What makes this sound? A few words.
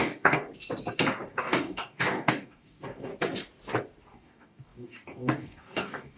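chess pieces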